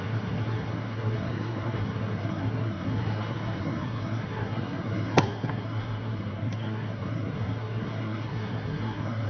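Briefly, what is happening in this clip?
A vehicle engine running steadily at idle, a constant low hum. A few sharp clicks and knocks come through it.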